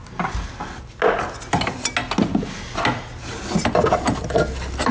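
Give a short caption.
Irregular knocks, clicks and rubbing from hands working a ribbed accessory drive belt over the engine's pulleys.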